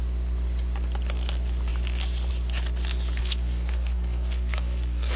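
Plastic spout pouch of konjac water jelly crinkling as it is squeezed, with small wet clicks as the jelly is sucked and chewed, and one short slurp about five seconds in. A steady low electrical hum runs underneath.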